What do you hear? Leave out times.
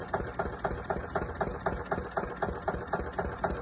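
Eicher single-cylinder stationary diesel engine running steadily with an even, fast firing beat, belt-driving a brick-kiln draft fan through a countershaft.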